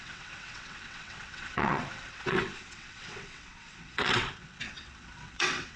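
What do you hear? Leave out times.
Shrimp sizzling in sauce in a frying pan while a wooden spatula stirs and flips them. There is a steady, soft sizzle throughout, and about seven sharp knocks and scrapes of the spatula against the pan, which are the loudest sounds.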